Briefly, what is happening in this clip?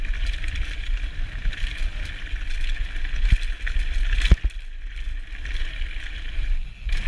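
Scott mountain bike descending fast on a gravel dirt track: wind rumbles on the microphone over tyres crunching on the surface and the bike rattling, with frequent sharp knocks over bumps.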